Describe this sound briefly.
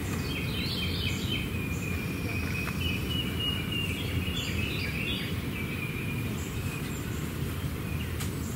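Birds singing in short chirping, trilling phrases that come and go several times, over a steady low outdoor rumble.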